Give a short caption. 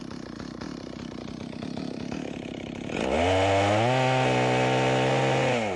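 Two-stroke chainsaw cutting at full throttle into a large tree trunk, making the level gunning cut of a conventional undercut.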